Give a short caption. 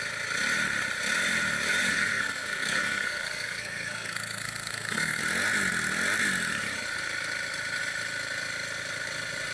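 Dirt bike engine running, its pitch rising and falling again and again under a steady hiss.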